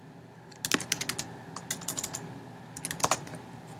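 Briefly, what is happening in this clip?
Laptop keyboard keys clicking in three short runs of typing, with near silence around them.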